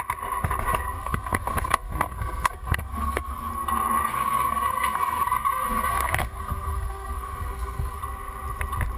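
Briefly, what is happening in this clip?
Field running noise of a John Deere 7810 tractor pulling an 11-row anhydrous ammonia toolbar with Yetter Magnum row units through the soil: a steady drone with irregular rattles and knocks from the toolbar.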